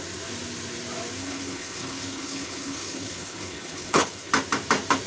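A wooden spatula knocked about five times in quick succession against the rim of a stainless steel wok, a little past the middle, over a steady hiss of frying.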